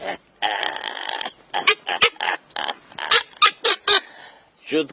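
A man laughing and letting out short vocal sounds in quick, uneven spurts, with a long breathy stretch about half a second in and two sharp clicks near the middle.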